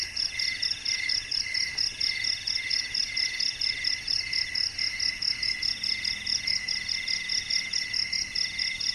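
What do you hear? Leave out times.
Night chorus of crickets and other insects.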